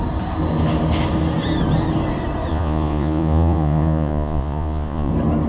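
Rumbling ride noise from inside a moving car of a spinning-arm fairground ride, with a low machinery hum that swells and fades every couple of seconds as the car swings around.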